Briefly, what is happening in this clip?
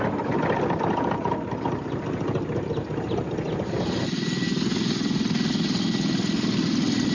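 A rapid mechanical clatter.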